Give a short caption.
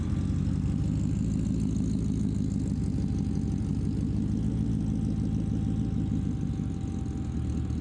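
Supercharged 5.0 Coyote V8 with a 3.8 Whipple supercharger idling steadily through long-tube headers and a full exhaust. The engine is not yet tuned and is running rich, pouring in a lot of fuel, which makes it smoke.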